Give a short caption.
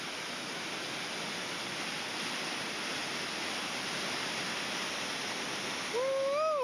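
Steady rush of a whitewater creek rapid.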